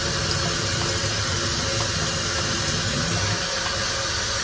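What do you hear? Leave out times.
Bathroom tap running steadily into a sink while a face mask is rinsed off with a sponge.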